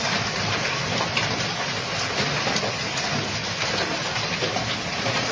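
Hailstones pelting down steadily in a dense hiss of countless small impacts on the ground and nearby surfaces.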